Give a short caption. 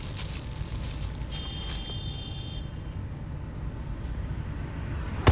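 Hands working the felt insulation and plastic defroster vent ducts on a stripped car dashboard.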